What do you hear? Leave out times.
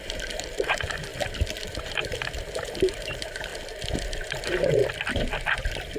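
Underwater sound through a submerged camera: water movement with scattered sharp clicks and pops.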